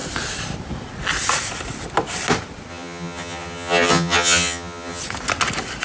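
Mechanical clicks from a mini hi-fi's cassette deck: a sharp click, then a piano-key button pressed and the spring-loaded cassette door popping open with a short clatter of clicks.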